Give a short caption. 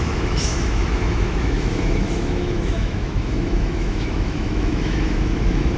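Diesel engines of trucks and buses running and moving past at close range, a steady heavy rumble.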